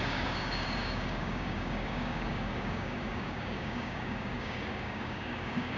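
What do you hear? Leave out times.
A locomotive rolls slowly past on the station tracks with a steady engine rumble and rail noise.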